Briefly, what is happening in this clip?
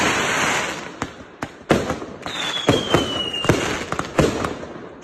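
A 0.8-inch, 399-shot fireworks cake firing: a steady string of sharp launch bangs and aerial bursts.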